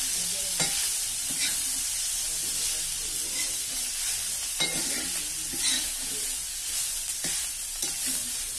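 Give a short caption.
Chopped onions sizzling steadily in hot oil in a black iron wok while a metal spatula stirs and scrapes them around the pan.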